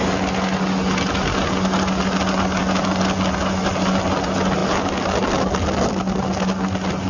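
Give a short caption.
A small aircraft's engine running steadily in flight, heard inside the cabin as a loud, even drone with one strong steady low note.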